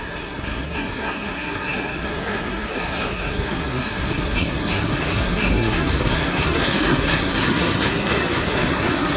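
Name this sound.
freight train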